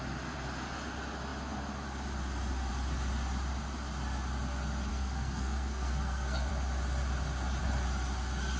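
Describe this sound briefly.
Tata Hitachi hydraulic excavator digging, its diesel engine running steadily with sharp metallic knocks now and then.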